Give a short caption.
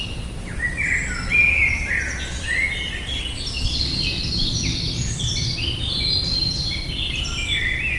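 Several songbirds singing and chirping in woodland, many short, quick notes overlapping, over a steady low background rumble.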